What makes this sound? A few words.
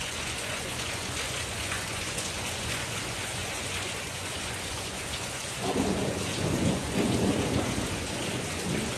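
thunderstorm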